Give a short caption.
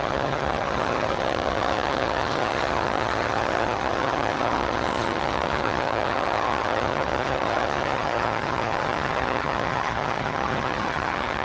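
Boeing 757 freighter's two jet engines at taxi power: a steady rushing noise with a faint steady whine.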